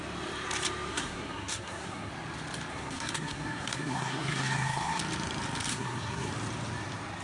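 Metal tongs clicking against a plastic basket and paper bags rustling as fried banana fritters are bagged, a sharp click every second or so. Underneath is steady street traffic that grows louder around the middle, with faint voices.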